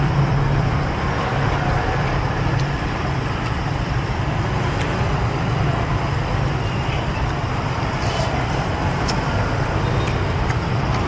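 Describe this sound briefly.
Steady street traffic noise with a low engine hum underneath. A few light clicks of the metal spoon and chopsticks against the soup bowl come through here and there.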